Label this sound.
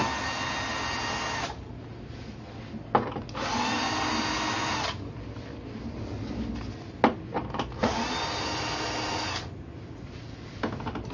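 electric screwdriver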